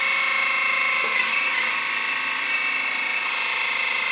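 Hydraulic pump of a JDMODEL 1/14 EC360 V2 RC excavator running with a steady high whine while the boom and arm are worked down to dig; the pitch dips slightly a couple of times.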